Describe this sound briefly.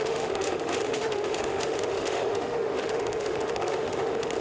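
Steady wind and road noise on a camera riding along on a road bike climbing a paved road: a constant, unbroken drone with no letup.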